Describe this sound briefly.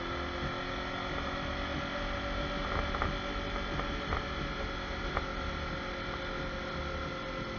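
Kawasaki KLE400 motorcycle's parallel-twin engine under way.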